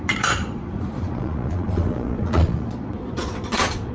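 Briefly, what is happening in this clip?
Ceramic cups, glassware and kitchen utensils clinking and clattering as they are handled in kitchen drawers. The sharp clinks are scattered.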